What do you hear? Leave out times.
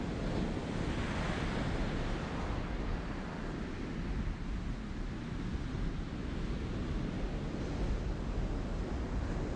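Ocean surf washing onto a beach, with wind buffeting the microphone.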